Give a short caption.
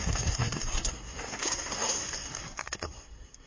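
Mountain bike tyres rolling fast over loose gravel and stone, a low rumble with wind on the microphone and stone chips and bike parts clattering throughout.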